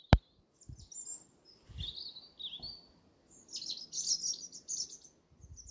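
Two sharp clicks at the start, then small birds chirping and twittering in quick, high phrases, some notes sliding down in pitch.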